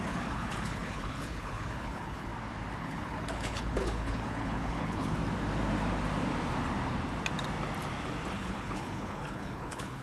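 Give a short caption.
Road traffic passing: a steady rumble that swells and fades several times.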